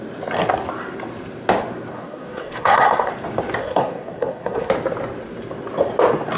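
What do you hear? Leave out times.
Diced potatoes being emptied from a plastic veggie-chopper container into a crockpot: irregular light knocks and clatters as the cubes drop in and the plastic container is shaken and handled.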